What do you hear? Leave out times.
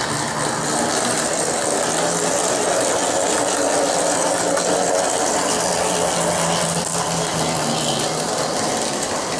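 HO-scale model DF50 diesel locomotive and its mixed train running on the layout's track.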